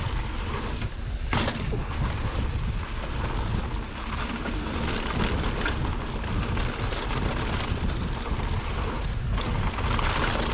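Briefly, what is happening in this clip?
Mountain bike descending a dirt trail at speed: wind buffeting the microphone with a steady rumble, over the rolling noise of the tyres on dirt, with occasional knocks and rattles from the bike over bumps.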